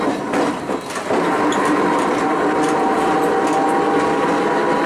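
Iyotetsu 50-type tram's nose-suspended traction motors running under power, a steady whine that sets in about a second in, over wheel-on-rail noise with a few short clicks.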